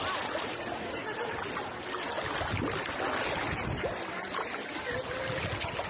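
Shallow river running over a rocky bed, a steady rushing wash of water, with faint voices now and then in the distance.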